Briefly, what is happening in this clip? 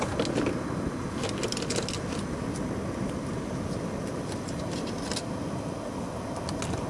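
Steady background noise with scattered light clicks and taps, about a dozen spread irregularly through it.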